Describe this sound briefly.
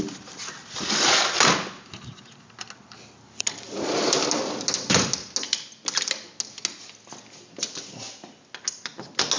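Scattered clicks, taps and knocks.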